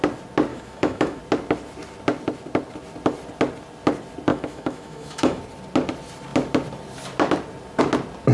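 Chalk tapping and scraping on a blackboard as characters are written by hand: a string of short, irregular clicks, a few each second.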